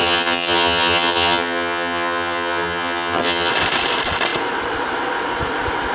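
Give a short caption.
Stick (arc) welding.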